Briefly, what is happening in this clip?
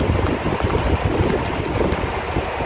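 Wind buffeting an outdoor microphone: a steady low rumble, with a few faint clicks.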